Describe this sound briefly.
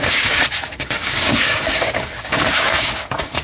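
Glossy paper magazine being handled and its pages turned.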